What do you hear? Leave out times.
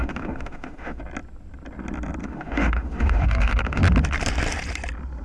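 Wind buffeting a camera mounted on a hang glider's base bar, mixed with the scrape and knocks of the glider's frame on grass as it lands.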